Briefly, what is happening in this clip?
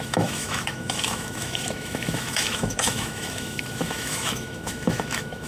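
Gloved hand kneading and squeezing a thick, wet oat-and-bean sausage dough in a stainless steel bowl: soft squelching and crinkling of the plastic glove.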